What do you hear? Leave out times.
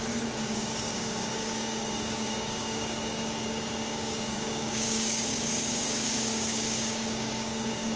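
Steady hum of vacuum-coating plant machinery running: a constant drone holding several steady tones, with short spells of hiss now and then.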